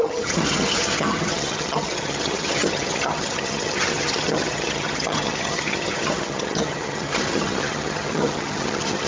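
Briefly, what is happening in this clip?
Water running from a tap into a large aluminium stockpot.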